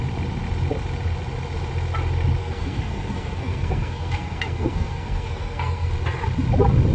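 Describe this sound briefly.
Kubota mini excavator's diesel engine running steadily.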